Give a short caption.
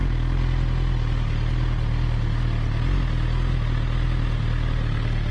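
Suzuki GSX-R 1000's inline-four engine running steadily at low revs while the bike rolls slowly.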